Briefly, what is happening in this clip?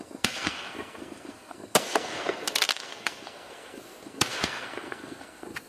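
Mad Ox 'Death Ray' 200g fireworks cake firing its shots.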